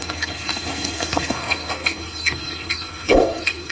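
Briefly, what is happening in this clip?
Small birds chirping over and over across the field.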